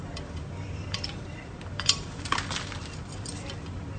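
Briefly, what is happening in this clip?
Quaker parrot bathing in a water bowl: faint splashing and wing flutters.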